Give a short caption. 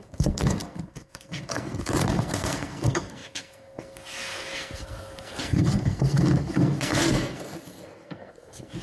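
Cardboard box being opened by hand: irregular scrapes, rustles and knocks as the flaps are pulled back and handled, with short pauses between.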